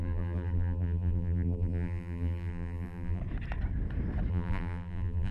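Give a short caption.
Wind buffeting the microphone: a steady low rumble throughout.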